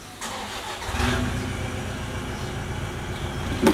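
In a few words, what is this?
engine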